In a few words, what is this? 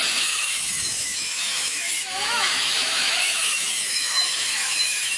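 saw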